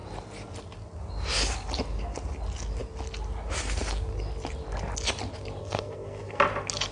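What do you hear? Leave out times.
A person eating noodles and sardines close to the microphone: chewing.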